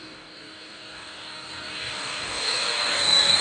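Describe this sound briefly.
Outrage Fusion 50 electric RC helicopter with a Scorpion 4025-630kv motor spooling up.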